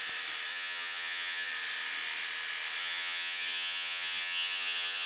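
Cordless dog grooming clippers with a number 10 blade running with a steady buzz as they shave the curly coat on a poodle's face.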